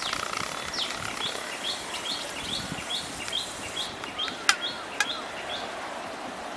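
A bird calling over steady outdoor background noise: a short rising note repeated about two or three times a second, which stops past the middle. Two sharp clicks come about half a second apart near the middle.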